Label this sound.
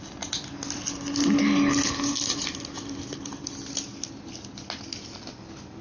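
plastic wrapper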